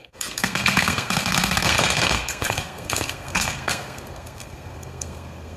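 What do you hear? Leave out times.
Paintball markers firing, sharp pops in quick clusters.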